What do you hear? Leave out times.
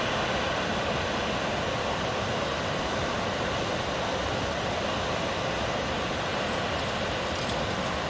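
Water from Naruko Dam's sudare (bamboo-blind) release pouring over the dam crest in thin curtains and crashing onto the rocks below: a steady rushing roar that does not change.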